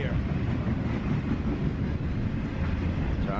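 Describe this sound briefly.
A train running at a station platform: a loud, steady low rumble, with faint voices over it.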